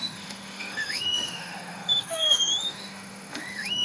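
Playground swing squeaking as it moves: three short, high squeaks, about a second and a half apart.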